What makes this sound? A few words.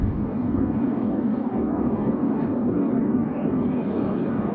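jet engine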